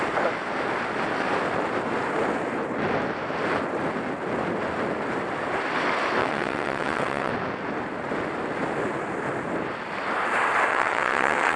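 Wind rushing over the microphone of a head-mounted camera while skiing downhill, mixed with skis hissing over soft spring snow. The noise is steady and grows a little louder near the end.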